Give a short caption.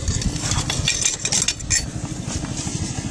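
A steel fire iron clinking and scraping against the firehole and coal in the firebox of a miniature steam locomotive as a freshly lit fire is raked.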